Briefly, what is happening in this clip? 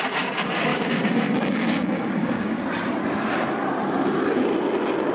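Eurofighter Typhoon fighter jet flying a display pass, its twin EJ200 turbofan engines making loud, steady jet noise.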